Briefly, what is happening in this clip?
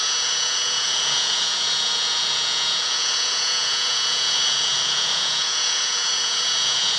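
Parkside belt sander running steadily with strong high whining tones, an acacia wood knife handle pressed against the moving belt.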